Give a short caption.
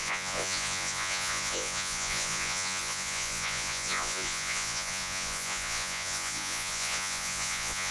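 Sliced onions, curry leaves and green chillies sizzling steadily in hot oil in a steel frying pan.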